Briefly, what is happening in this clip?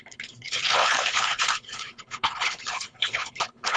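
Handling noise: irregular rustling and scratching as jewelry is handled close to the microphone.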